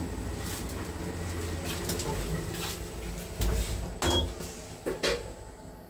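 Machine-room-less AS passenger lift car running with a steady low hum, then stopping at the floor with a thump about three and a half seconds in, a short beep, and a few clicks and knocks from the car and door gear.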